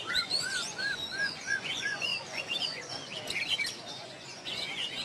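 Many caged songbirds singing and chirping at once in a dense, overlapping chorus of short whistled notes. About half a second in, one bird repeats a short arched note five times, about three a second.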